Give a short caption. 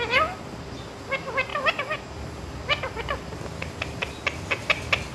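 Indian ringneck parakeet vocalising.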